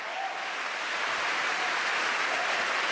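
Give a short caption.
Audience applause, growing steadily louder.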